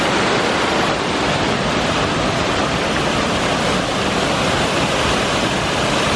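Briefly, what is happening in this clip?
Loud, steady rushing of a river's whitewater rapids and falls pouring over rock ledges.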